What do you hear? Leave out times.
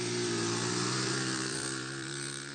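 Small 125 cc single-cylinder four-stroke ATV engine (KXD) revving hard under load on a steep dirt climb, its pitch rising and falling with the throttle.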